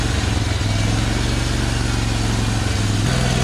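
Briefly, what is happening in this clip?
Sawmill's engine running steadily while a log is milled into lumber.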